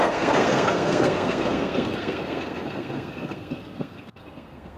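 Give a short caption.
Narrow-gauge steam train of wooden vans and wagons passing close by, its wheels clicking over the rail joints.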